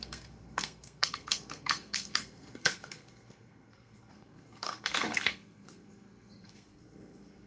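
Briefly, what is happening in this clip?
Cardboard power-bank packaging being opened and its contents handled: an irregular string of light clicks and taps.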